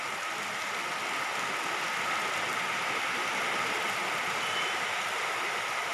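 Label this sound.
rain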